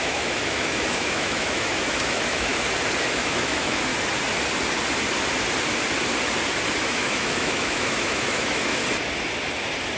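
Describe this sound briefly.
Steady heavy rain, an even hiss with no breaks.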